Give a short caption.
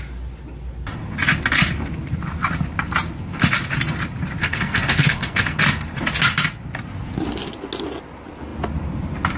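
Plastic Connect Four discs clicking and clattering as they are handled and dropped into the upright plastic grid: a run of sharp, irregular clicks.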